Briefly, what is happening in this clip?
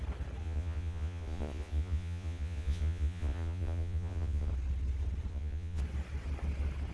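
A high-speed ferry under way: a deep, steady rumble of engines and churning wake, with wind buffeting the microphone.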